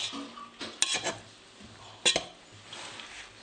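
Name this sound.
kitchen utensils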